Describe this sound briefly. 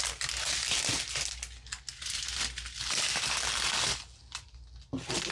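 Small plastic bags of diamond-painting drills crinkling as they are handled and shuffled.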